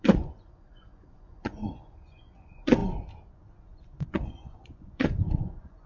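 Shoes landing with six sharp thuds, roughly one every second and a quarter, from repeated jumps onto a concrete cinder block and back down onto gravel.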